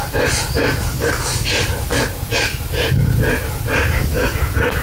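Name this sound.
puppy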